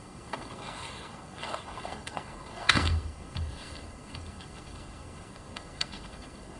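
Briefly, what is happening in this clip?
Cardstock papercraft being handled and pressed flat on a cutting mat: scattered light taps, clicks and paper rustles.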